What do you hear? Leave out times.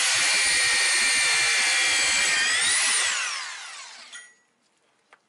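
Two Makita rotary hammers, an HR2470 and an HR2610, drilling together into a concrete block: a loud, steady whine with small pitch wobbles.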